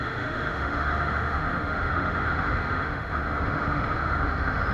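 Yamaha R15 V3's 155 cc single-cylinder engine running steadily under way, mixed with road and wind noise on the action camera's microphone.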